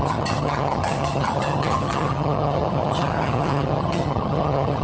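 A spoon clinking and tapping against a bowl and plate, about a dozen light clicks, most of them in the first two seconds, over a loud steady mechanical hum.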